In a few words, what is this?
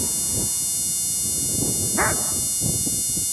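dog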